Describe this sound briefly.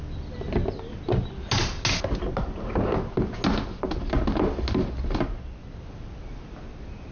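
Hard white plastic parts of a bean-sprout grower knocking and clicking together as the sprout basket and the perforated top box are set in place.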